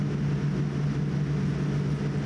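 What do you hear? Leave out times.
Cabin noise inside a Boeing 787-8 taxiing: a steady low drone from the engines at taxi power and the cabin systems, unchanging throughout.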